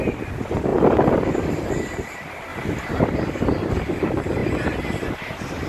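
Wind buffeting the phone's microphone in uneven gusts, easing off for a moment partway through.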